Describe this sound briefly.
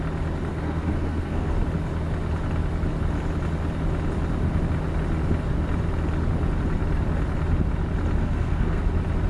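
Car driving at a steady pace: a constant low engine hum with steady tyre and road noise.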